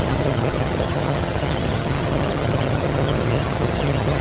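Steady low wind rumble on the microphone, with a few faint, short bird chirps scattered through it.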